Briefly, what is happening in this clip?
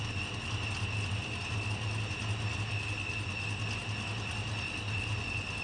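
Freshly built 5.3-litre L83 V8 of a 2017 Chevrolet Silverado, fitted with a ProCharger D-1X supercharger and a Brian Tooley Racing supercharger cam, idling steadily on its first run.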